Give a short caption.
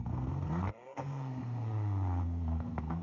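Turbocharged, built Nissan VQ35DE 3.5-litre V6 in a 350Z, free-revving hard.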